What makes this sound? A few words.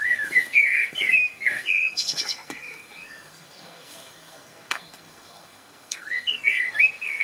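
bird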